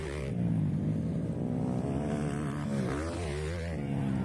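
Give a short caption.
Motocross bikes racing past one after another on a dirt track, their engines revving up and down through a turn, one engine note overlapping the next as each bike passes.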